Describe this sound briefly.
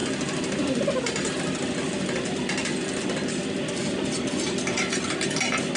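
Metal spatulas clacking and scraping on a hot teppanyaki griddle as a chef chops and turns fried rice and egg, in irregular sharp clacks, over food sizzling and a steady low hum.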